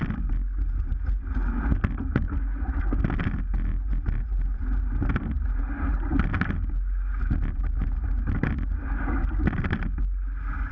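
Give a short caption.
Rowing shell under way: a steady low rumble of wind and water rushing past a camera mounted just above the waterline, with repeated short knocks and clicks from the sweep oars and rigging as the crew rows.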